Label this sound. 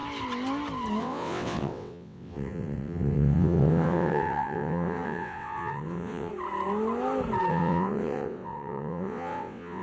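sports car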